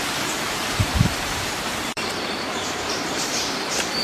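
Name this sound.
ambience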